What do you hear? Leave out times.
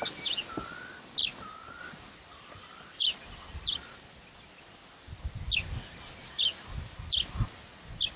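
Wild birds chirping: short high chirps scattered throughout.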